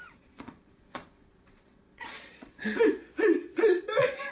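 A person laughing: a breathy start about two seconds in, then a run of loud ha-ha bursts.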